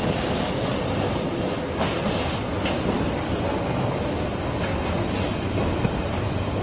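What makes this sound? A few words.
freight train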